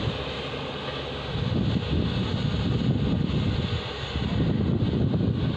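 Heavy diesel engines of a Tata Hitachi excavator and a Volvo 460 mining tipper running together: a steady low drone that grows louder and rougher about one and a half seconds in.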